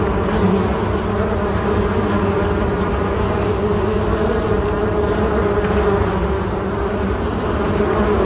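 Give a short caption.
Honeybee colony humming: a steady, dense buzz of many bees' wings.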